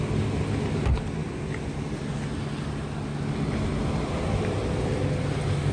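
A car door slams shut once, a little over half a second in, over the steady low hum of an idling engine.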